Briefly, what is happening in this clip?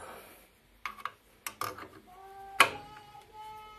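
Clicks and scraping of a steel open-end wrench on the brass pilot gas tube fitting of a Honeywell gas valve, a stiff fitting being worked loose.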